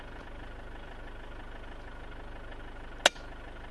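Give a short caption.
Vehicle engine idling steadily.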